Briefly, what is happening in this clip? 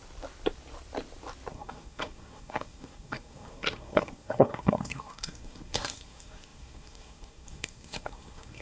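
Crunchy bites into crispy croissant waffles (croffles) and chewing, with crackly crunches throughout and a few louder bites now and then.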